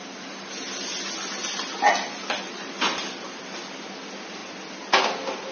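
A brief hiss, then about five sharp clinks and knocks of metal cookware handled on a gas stove, the last one near the end as loud as the first.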